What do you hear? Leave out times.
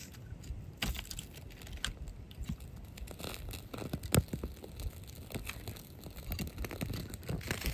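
Kindling and split wood catching fire.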